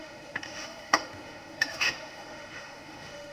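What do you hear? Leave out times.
Metal spatula stirring ground red chilli paste frying in a stainless steel wok, scraping the pan with several sharp clinks of metal on metal.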